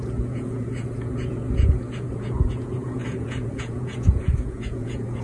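Ink pen scratching on drawing paper in a run of short strokes while shading a comic drawing, with a few soft low bumps in between.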